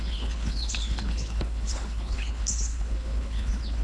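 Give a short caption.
Many birds chirping and calling, short high calls overlapping all through, over a steady low rumble.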